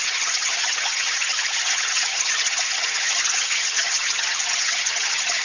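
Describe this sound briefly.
Shallow water trickling over pebbles in a small garden stream, a steady hiss of running water.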